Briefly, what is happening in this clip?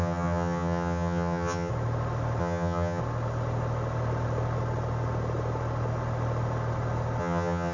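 A Cessna 175 Skylark's piston engine and propeller running at low power, heard from inside the cabin as a steady drone.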